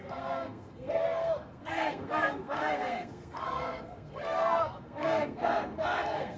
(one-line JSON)
{"title": "Times Square, New York, NY, USA - GAYS Against GUNS Protest March", "date": "2022-05-26 18:12:00", "description": "People with the organization GAYS Against GUNS chant \"Guns Kill...End Gun Violence\" as they march to Father Duffy Square in Times Square to protest gun violence in the United States. Cloudy ~70 degrees F. Tascam Portacapture X8, X-Y internal mics, Gutmann windscreen, handheld. Normalized to -23 LUFS using DaVinci Resolve Fairlight.", "latitude": "40.76", "longitude": "-73.99", "altitude": "33", "timezone": "America/New_York"}